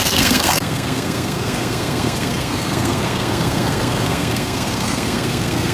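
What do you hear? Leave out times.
Water trickling steadily.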